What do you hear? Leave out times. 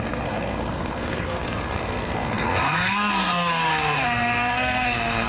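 Gas chainsaw cutting into a palm tree.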